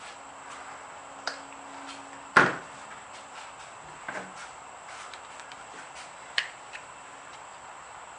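A few sharp clicks and knocks as an acrylic paint tube and a paint bottle are handled on a folding table. The loudest knock comes about two and a half seconds in, when the tube is put down on the tabletop. A sharper click near the end comes as the next bottle is picked up.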